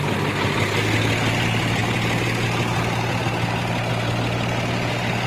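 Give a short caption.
Massey Ferguson 260 tractor's diesel engine idling steadily.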